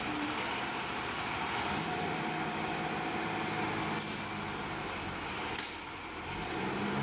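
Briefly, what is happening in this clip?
Diesel fire truck engines idling.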